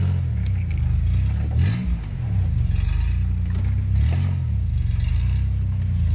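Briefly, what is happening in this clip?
Lifted off-road pickup truck's engine revving up and down with the throttle as it crawls up and over a rock ledge.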